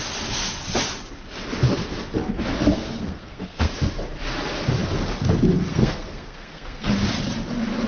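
Plastic trash bags, plastic wrap and cardboard rustling and crinkling as trash in a dumpster is rummaged through by hand, with scattered clicks and a few dull knocks.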